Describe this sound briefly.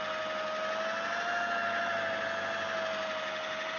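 Electric rotary polisher running under load, its pad buffing polish into sanded varnish on a wooden bench seat: a steady motor whine whose pitch wavers slightly as the pad is worked over the wood.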